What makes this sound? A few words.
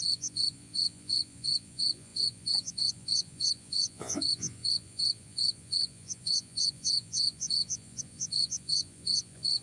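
cricket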